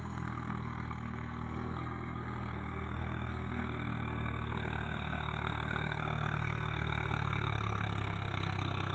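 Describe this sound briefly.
Swaraj 744 FE tractor's three-cylinder diesel engine running steadily under load as it pulls a rotavator through flooded paddy mud. It grows louder through the first two-thirds as it comes closer.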